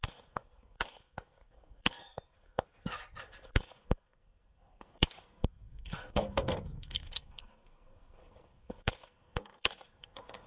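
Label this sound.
handgun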